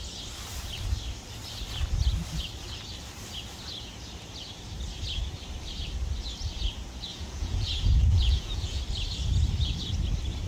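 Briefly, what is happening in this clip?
Domestic goose bathing in a plastic kiddie pool: water splashing and dripping throughout, with irregular low thumps as it dips and shakes.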